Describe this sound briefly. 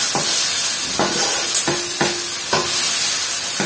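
Chopped onion sizzling in hot olive oil in a nonstick wok.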